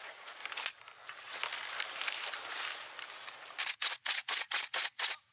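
Gas blowback airsoft M14 rifle firing seven quick shots in about a second and a half, each a sharp crack. A single sharp click comes about half a second in.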